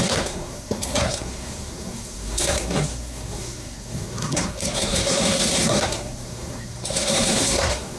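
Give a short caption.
Industrial single-needle sewing machine stitching a shirt seam in stop-and-go runs: several short bursts.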